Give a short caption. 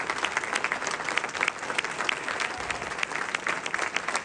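Audience applauding steadily and at length, with a few voices heard among the clapping.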